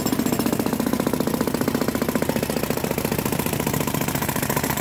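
Handheld jackhammer breaking up the old road surface, hammering in a fast, even, continuous stream of strokes.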